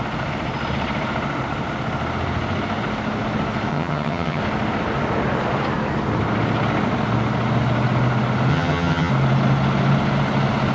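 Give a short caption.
Fire engine's diesel engine running steadily as the apparatus idles in the station bay and pulls out.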